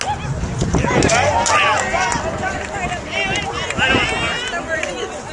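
A baseball bat hitting a pitched ball with one sharp crack about a third of half a second in, followed by spectators and players shouting and calling out.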